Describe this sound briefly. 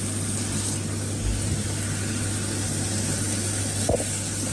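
Steaks sizzling in a frying pan on a lit gas hob, over a steady low hum.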